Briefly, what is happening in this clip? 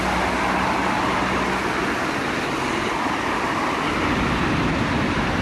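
Road traffic on wet asphalt: a steady hiss of tyres on the wet road with vehicles passing.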